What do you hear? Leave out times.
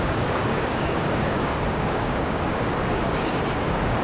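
Steady wash of surf and wind on a shoreline, with a few faint high chirps.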